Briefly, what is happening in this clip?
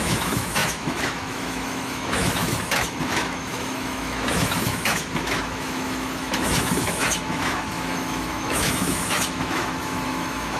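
LITAI TTF-520AF cup-lid thermoforming machine running in production: a steady hum.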